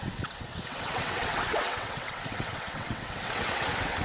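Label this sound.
ocean waves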